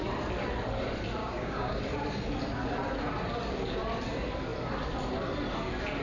Aarau, Tuchlaube under the arc, Schweiz - Tuchlaube arc
In front of the theater